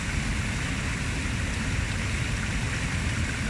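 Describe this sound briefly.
Small waterfall on a chalk stream, its water splashing steadily over a stone ledge into the pool below.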